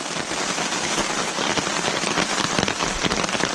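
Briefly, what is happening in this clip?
Heavy rain falling steadily on the forest and pattering on the tarp overhead, a dense, even hiss of countless drops.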